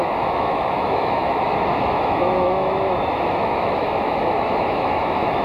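Large stadium crowd cheering steadily as a runner takes an extra base, with one voice briefly calling out above the roar about two and a half seconds in.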